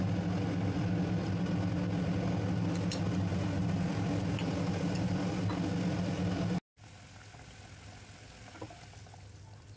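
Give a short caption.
Masala and vegetables sizzling in a kadai over a steady low hum, with a few sharp clinks and scrapes of a metal spatula against the pan.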